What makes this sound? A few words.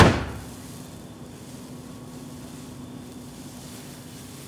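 vehicle fire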